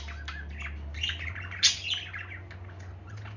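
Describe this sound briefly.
Pet budgerigar chirping.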